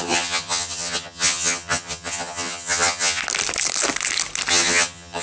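Foil booster pack wrapper crinkling as it is handled and crumpled in the hands, a dense crackling rustle that stops about five seconds in, followed by a couple of soft taps.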